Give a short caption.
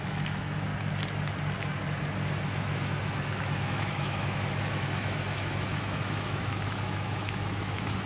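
2008 Ford F-150 FX2 Sport's V8 engine idling, a steady, even low rumble, with a few faint light ticks over it.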